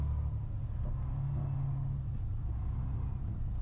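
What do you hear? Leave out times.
Freightliner day cab semi truck's diesel engine heard from inside the cab while driving.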